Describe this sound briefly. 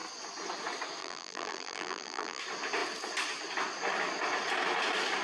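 Insects droning steadily in a high, even two-pitch buzz.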